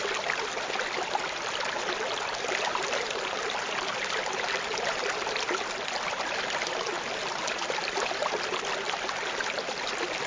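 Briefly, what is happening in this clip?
Running water of a small stream, a steady even rush with fine splashing crackle and little deep rumble.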